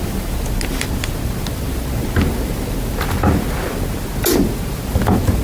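Scattered light taps and clicks of kittens' paws on a hardwood floor as they play, with one louder knock about four and a half seconds in.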